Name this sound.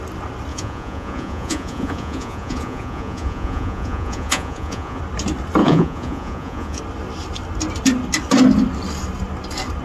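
wood stove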